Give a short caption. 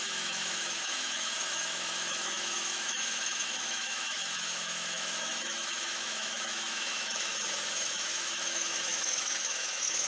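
Handheld power drill with a 5/16-inch bit running steadily as it bores through a thin generator frame panel.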